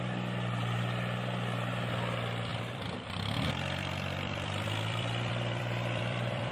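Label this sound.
tractor engine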